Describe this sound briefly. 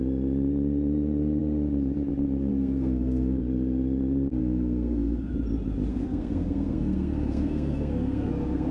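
Kawasaki Z900's inline-four engine running at low road speed under light throttle, its exhaust note rising and falling gently in pitch as the bike rolls along.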